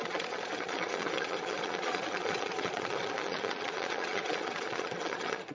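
Sewing machine running steadily while free-machine embroidery stitches go round the seedhead shapes, the fabric guided by hand; the machine stops just before the end.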